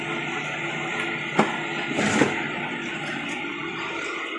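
A buffalo being hand-milked: milk squirting from the teat into a small mug as a steady hiss. Two short sharp knocks come near the middle.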